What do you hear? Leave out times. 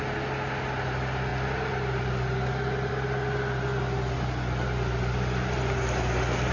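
Diesel engine of a Bobcat compact track loader running steadily under load as the machine pushes a small tractor across gravel.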